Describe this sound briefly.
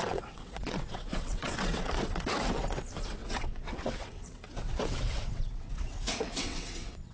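Camp gear being handled: irregular knocks, clinks and clatters with rustling between them, including a folding metal fire grate being set up.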